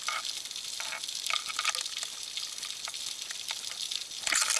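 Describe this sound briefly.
Underwater sea ambience heard through a submerged camera: a steady high hiss with scattered sharp clicks and crackles.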